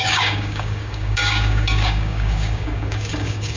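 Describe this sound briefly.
Metal spatula scraping and knocking against a metal wok as tofu and eggplant are stirred.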